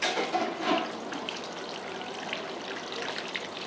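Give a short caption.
Running water splashing steadily, with scattered clicks and a few sharper knocks.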